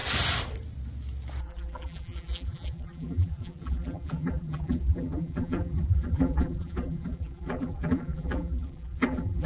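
Oily hands and a rag working an undrained spin-on oil filter loose on a diesel engine, with rustling, squishing and irregular small clicks. Oil pattering out of the filter onto cardboard below, with a short splash-like burst just under half a second in.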